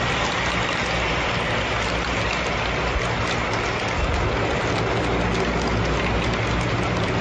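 HO-scale model freight train rolling along the track: a steady patter of small clicks from the wheels on the rails, over a low hum.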